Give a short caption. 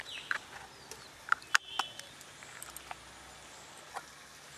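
Scattered light clicks and taps of plastic popsicle-mould lids being fitted on and wooden sticks pushed into them.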